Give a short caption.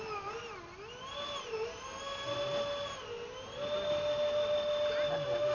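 Radio-controlled model MiG jet flying overhead, its motor giving a high whine that swoops up and down in pitch.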